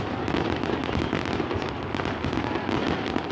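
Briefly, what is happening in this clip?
Fireworks display.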